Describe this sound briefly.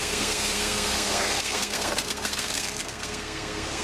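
Wet concrete sliding off a mixer truck's chute and being shovelled into a trench, a constant gritty scraping and crunching with many small knocks, over the steady hum of the concrete truck's engine.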